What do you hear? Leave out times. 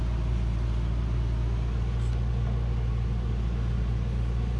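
Heavily loaded log truck's engine running steadily under load on a climb, a low, even drone that holds the same pitch and level throughout.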